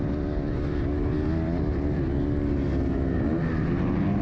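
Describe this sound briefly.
KTM SX-F 250 four-stroke single-cylinder motocross engine heard from onboard the bike.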